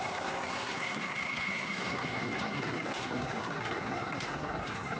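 Narrow-gauge diesel locomotive running as it hauls passenger coaches past, with the rumble and scattered clicks of the train moving along the track. A high thin squeal sounds through the first couple of seconds.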